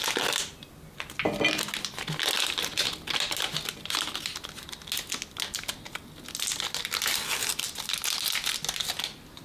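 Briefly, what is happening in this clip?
Plastic chocolate-bar wrappers crinkling and tearing as they are peeled open by hand, in runs of crackle with short pauses between them.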